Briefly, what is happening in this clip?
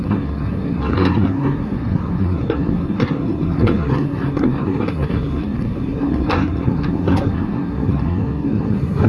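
JCB backhoe loader's diesel engine running steadily under load as the rear backhoe digs, with repeated clanks and knocks of the steel bucket striking and scraping rocky soil and stones.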